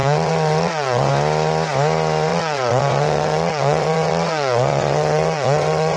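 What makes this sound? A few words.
chainsaw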